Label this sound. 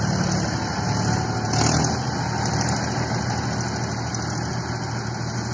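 tractor engine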